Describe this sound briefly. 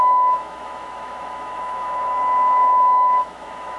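Hallicrafters SX-71 receiver's speaker sounding a steady high test tone over hiss as a 50 MHz signal is tuned in on band 5, the band now working with its band switch cleaned.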